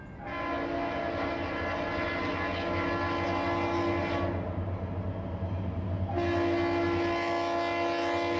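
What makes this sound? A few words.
train horn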